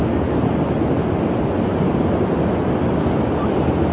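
Steady low rumble of wind buffeting the microphone, mixed with the wash of ocean surf.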